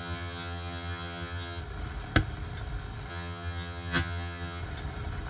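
Red 'Knallbonbon' fireplace firework burning in a fire: two sharp pops a little under two seconds apart, over a low, steady rush of the flames.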